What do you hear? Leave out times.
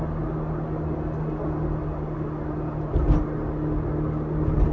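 Car driving, heard inside the cabin: steady engine hum and road noise.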